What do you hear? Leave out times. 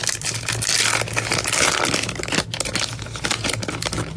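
Wrapper of a trading card pack being torn open and crinkled by hand.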